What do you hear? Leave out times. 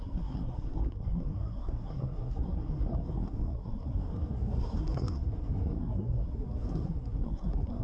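Wind buffeting the microphone of a handlebar-mounted camera on a mountain bike riding a gravel road, a loud steady rumble mixed with the tyres' noise on the rough surface.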